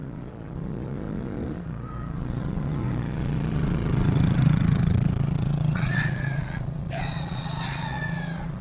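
A motor engine drones, growing louder to a peak about halfway through and then fading as it passes. In the second half a rooster crows several times, drawn-out calls that rise and then fall away.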